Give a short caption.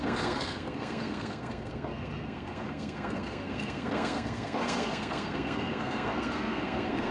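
Railway coach running along the track, heard from inside its front cab: a steady rumble broken by irregular sharp clacks as the wheels cross rail joints.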